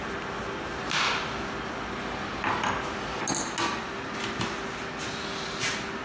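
Wood pieces and hand tools being handled on a wooden workbench: one sharp knock about a second in, then a scatter of lighter clicks and taps. A faint steady hum sits under it.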